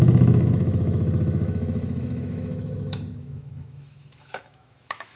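Embraco EM2U60HLP hermetic refrigerator compressor, powered through a PTC start relay and thermal protector, giving a loud buzzing hum as it tries and fails to start. The hum fades out about three and a half seconds in, with a few clicks near the end. The technician takes this for a heavy or damaged piston that keeps the motor from starting, with the motor winding itself fine.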